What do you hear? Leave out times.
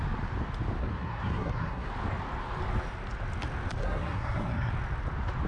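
Steady wind rushing over the microphone of a camera on a moving bicycle, with traffic noise from the causeway road alongside.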